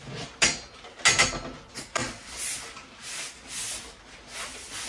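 Black metal side frame of an IKEA Vittsjo shelf unit being lifted and handled. There are a few sharp knocks and clicks in the first couple of seconds, then softer scraping and rustling.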